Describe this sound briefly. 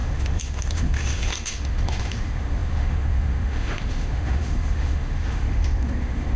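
Close-miked crackles and clicks of large red shrimp being handled and their shells pulled apart by hand. They are scattered irregularly over a steady low hum.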